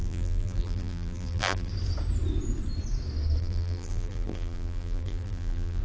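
Outdoor street ambience: a steady low rumble with small birds chirping high above it, and one sharp click about one and a half seconds in.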